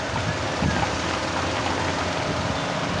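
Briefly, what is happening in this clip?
Skoda Fabia engine idling steadily with the bonnet open, while it is overheating.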